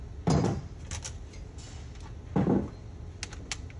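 Metal hand tools clanking as they are handled: two louder clunks about two seconds apart and a few light clicks.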